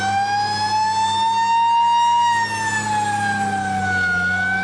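Fire truck siren wailing: one slow rise and fall in pitch over a steady low engine hum, cutting off suddenly near the end.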